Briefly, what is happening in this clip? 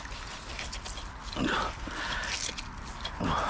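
Gloved hands pulling a muddy metal find off a fishing magnet: a few scattered scrapes and knocks.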